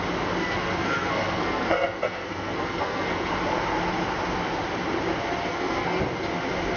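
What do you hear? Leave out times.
Kintetsu 1021-series electric train running between stations: a steady rumble of wheels on rail with scattered rail-joint clicks.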